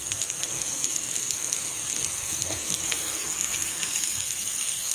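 Sate skewers sizzling on a grill over glowing charcoal: a steady high hiss with faint scattered crackles.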